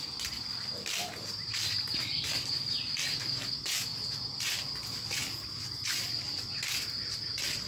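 Crickets trilling steadily in a single high, unbroken tone. Short sharp taps recur about every half second to a second over it.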